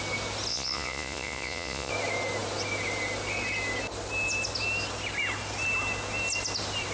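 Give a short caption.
Songbirds singing: many short, high, down-slurred chirps at irregular intervals, with a lower twittering trill, over steady wind noise and a low steady hum.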